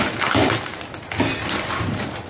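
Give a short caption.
A box cutter slicing through plastic packing tape and cardboard, the tape tearing loose and the box flaps being pulled open: irregular short scraping and ripping sounds with pauses between them.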